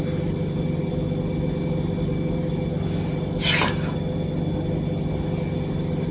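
Steady low hum of room tone, with a brief soft scrape about three and a half seconds in.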